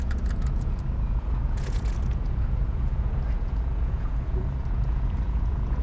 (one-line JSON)
{"title": "marina, Novigrad - squeaking sailing boat, ropes", "date": "2014-08-25 18:33:00", "description": "marina ambience, quiet afternoon, soft waves, wooden sailing boat, voices ...", "latitude": "45.32", "longitude": "13.56", "altitude": "18", "timezone": "Europe/Zagreb"}